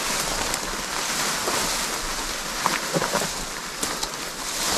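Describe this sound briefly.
Footsteps pushing through long grass and scrub: swishing rustles that swell and fade with each stride, with a few sharp snaps of twigs and leaf litter underfoot.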